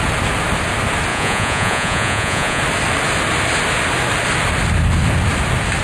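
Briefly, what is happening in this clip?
Heavy downpour of a summer thunderstorm, a steady dense hiss of rain.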